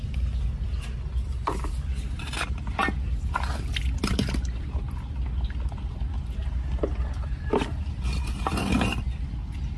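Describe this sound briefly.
Hands groping through a shallow muddy puddle among brick fragments and rubble: scattered clicks, knocks and small splashes over a steady low rumble.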